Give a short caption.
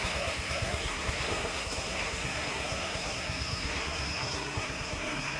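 Homemade F450 quadcopter's motors and propellers buzzing as it flies low, the pitch wavering up and down as the throttle changes. Wind rumbles on the microphone underneath.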